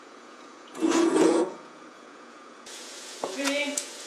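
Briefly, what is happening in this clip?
A spoon clinks and scrapes against a clay rice pot during stirring, a few strikes ringing briefly.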